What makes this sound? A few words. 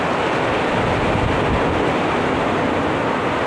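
surf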